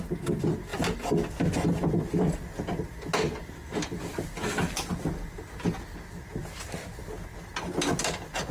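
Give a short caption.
Irregular clicks, knocks and rattles of a Toyota Previa front door handle and its clips being worked back into the door.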